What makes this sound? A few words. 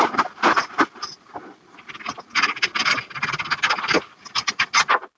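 packaging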